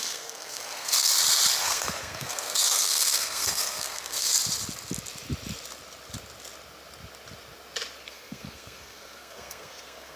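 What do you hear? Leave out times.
Chainsaw idling with a rapid rattle.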